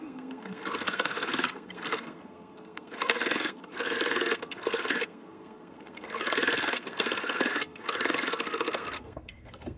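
Singer Quantum sewing machine stitching through a thick stack of about eight layers of towel and folded band. It runs in about six short spurts, stopping and starting between them, and falls silent near the end.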